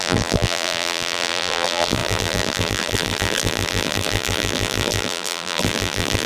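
Airsoft electric rifle (AEG) firing full-auto: a rapid, even rattle of gearbox and piston clicks starting about two seconds in and lasting about three seconds, then a brief pause and another burst near the end. Before the first burst there is a short rustling swell.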